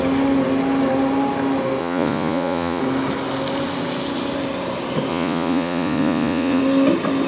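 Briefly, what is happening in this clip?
Hyundai HX330L excavator's diesel engine working hard as it tracks up a gravel pile, with its travel alarm beeping steadily.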